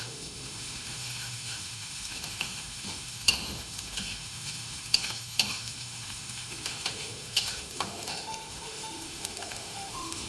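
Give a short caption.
Metal spatula scraping and clanking against a steel wok as shallots, garlic, chilli and small dried anchovies stir-fry in hot oil.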